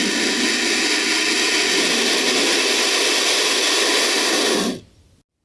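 Turkey vulture hissing: a long, steady, breathy hiss that stops abruptly about four and a half seconds in.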